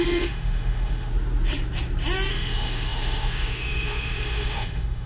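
Rebuilt 1974 VW Beetle two-speed wiper motor run on a bench power supply. It whines briefly at first, then about two seconds in spins up with a rising whine and runs steadily for nearly three seconds before cutting off. Only one of its two speeds works, because one of the brushes has not slid into position.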